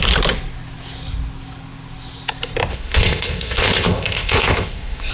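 Typing on a computer keyboard: two short runs of keystrokes with a pause of about two seconds between them.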